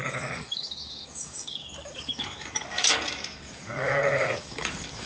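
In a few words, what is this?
sheep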